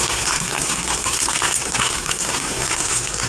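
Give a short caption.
Chinese rice vermicelli being stirred with a wooden spoon in a frying pan while it sautés with chermoula: a dense crackle and rustle of frying noodles with small scraping clicks.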